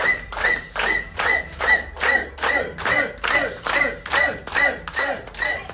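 A group of people clapping in unison to a steady rhythm, about two and a half claps a second.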